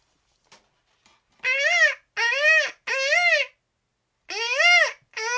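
A man imitating a peacock's call with his voice: five loud calls, each rising then falling in pitch, in a run of three and then a run of two, starting a little under one and a half seconds in.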